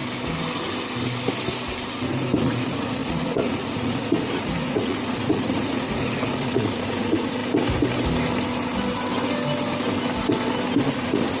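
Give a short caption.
Chicken breast pieces sizzling and bubbling in a pan of fat and water, a steady hiss.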